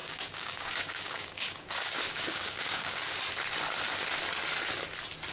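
Foil snack packet crinkling as it is cut open with scissors and pulled apart by hand, with the paper-wrapped contents rustling as they come out; loudest about two seconds in.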